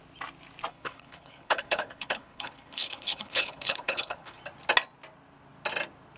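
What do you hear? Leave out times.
Ratchet wrench with a 12 mm socket on a wobble extension clicking in quick runs as bolts on the intake side of a Kubota D1503 diesel engine are run down. There are about five separate bursts of ratcheting with short pauses between them.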